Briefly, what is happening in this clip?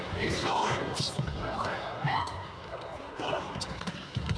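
Indoor volleyball rally sounds on a hardwood court: athletic shoes squeaking in short rising and falling chirps, ball contacts, and the arena crowd's voices throughout.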